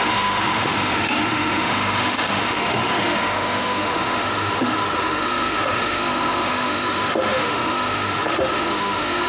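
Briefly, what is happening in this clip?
Occasional knocks and scrapes of a spoon against a metal cooking pot as boiled rice is added to the milk, over a steady electric hum.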